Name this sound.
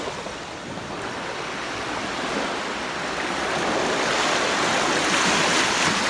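sea waves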